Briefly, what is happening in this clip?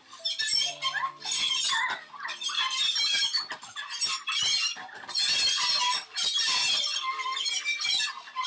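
Dry ice pressed against metal, squealing and shrieking in irregular high-pitched runs, over held piano notes.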